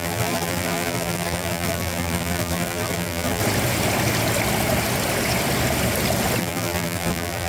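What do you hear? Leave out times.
Shallow mountain stream running steadily over and between boulders, water rushing and splashing through the rocks.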